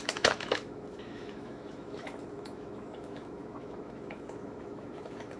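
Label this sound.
chip bag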